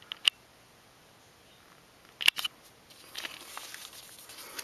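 Handling of an LP album jacket in a plastic outer sleeve: a few light clicks, a louder click about two and a half seconds in, then continuous crinkly rustling of the plastic with small clicks.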